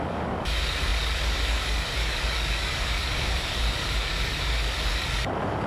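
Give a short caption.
Light single-engine propeller airplane in cruise: a steady engine drone mixed with heavy airflow noise.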